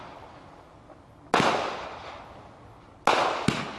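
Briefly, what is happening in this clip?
Royal Party RP61 Amazing, a 61-shot 30 mm-bore firework cake, firing shot after shot.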